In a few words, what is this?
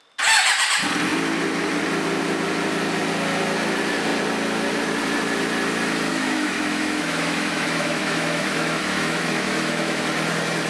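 motorcycle engine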